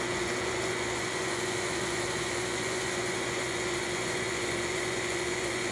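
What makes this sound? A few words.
toy motor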